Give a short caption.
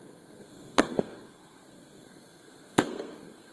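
Aerial firework shells bursting: four loud bangs.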